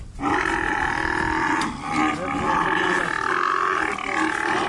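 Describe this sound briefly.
Camel bellowing as men hold its head.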